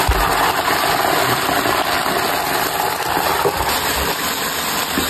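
Braised beef hooves sizzling in a large iron wok, a steady hiss as sauce is ladled over them, with a few light knocks of the metal ladle.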